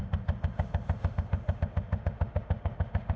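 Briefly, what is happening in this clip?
Lanz Bulldog tractor's single-cylinder two-stroke hot-bulb engine running with its rapid, even exhaust beat as the tractor drives off, growing slowly fainter.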